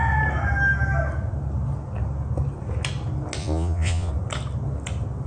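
A rooster crows in the background for about a second and a half at the start. Later come about five sharp, wet eating clicks, roughly two a second, as rice and curry are mixed by hand on a metal plate and chewed.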